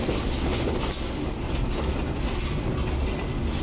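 Road and engine noise inside a moving car's cabin: a loud, steady low rumble with a hiss above it.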